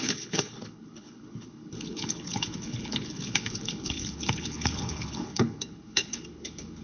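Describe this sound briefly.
Kitchen utensil clatter: chopsticks tapping and scraping against a glass mixing bowl and a kimchi jar as kimchi is transferred into pancake batter, in scattered clinks and knocks, over a steady low hum.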